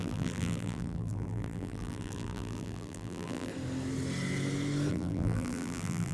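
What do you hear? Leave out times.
Personal watercraft engines running at speed over churning water.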